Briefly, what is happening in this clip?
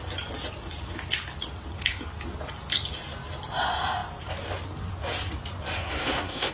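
Close-miked eating: chopsticks clicking and scraping against a ceramic bowl, with chewing and slurping of noodles and rice in short bursts. A faint steady low hum runs underneath.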